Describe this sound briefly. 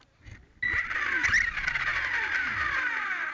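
Radio-controlled helicopter's motor and rotors heard through a keychain camera strapped to its frame, with rattling from the vibrating mount.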